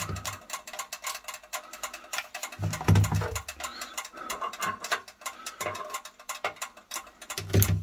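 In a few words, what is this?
blowtorch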